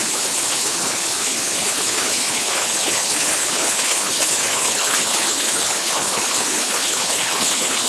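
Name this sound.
waterfall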